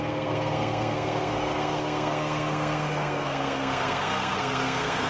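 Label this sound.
diesel truck engine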